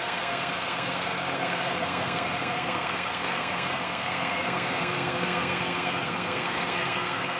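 Tour boat's engines running with a steady drone, heard from inside the cabin over an even wash of noise.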